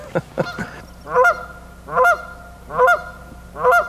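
Canada goose honking repeatedly, about one honk every 0.8 seconds after a few short sharp sounds in the first second. It is alarm honking at a person coming too close to its nest.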